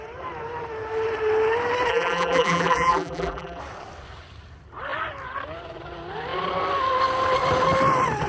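Pro Boat Blackjack 42 RC boat's brushless electric motor whining at high speed over the hiss of the hull on the water. The whine cuts off suddenly about three seconds in, comes back about five seconds in and eases off near the end.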